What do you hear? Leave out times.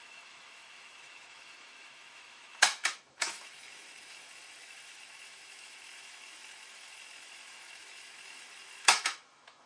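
Tascam Portastudio 414 MK II cassette transport keys clunking, and the tape mechanism whirring steadily as it winds the cassette at high speed.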